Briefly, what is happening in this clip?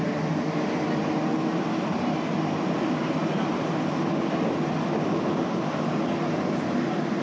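Rubber-tyred Montreal Metro Azur train running, heard from inside the car: a steady, loud rumble of the train in motion.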